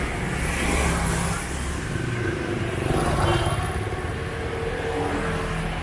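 Street traffic: a car passes close, then a motor scooter passes close about three and a half seconds in, over a steady rumble of engines and tyres.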